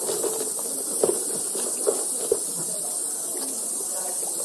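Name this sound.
hiss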